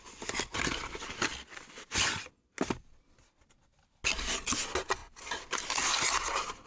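Cardboard packaging being handled and opened: a printed sleeve slid off a small cardboard box and the box lid opened, giving short bursts of scraping and rustling with about a second of silence midway.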